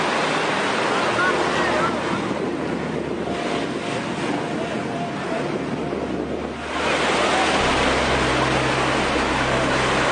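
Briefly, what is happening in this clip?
Atlantic surf breaking and washing up the beach, with wind buffeting the microphone.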